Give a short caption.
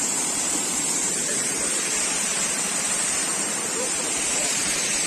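Steady rush of a small waterfall cascading over rocks.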